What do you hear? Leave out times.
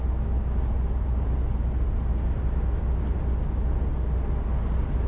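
Steady low drone of a MAN truck's diesel engine and tyre and road noise, heard from inside the cab while cruising at constant speed.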